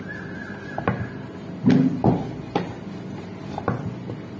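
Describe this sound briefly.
Wooden rolling pin rolling out chapathi dough on a round wooden board, with a dozen or so irregular knocks and clacks as the pin and board bump and shift.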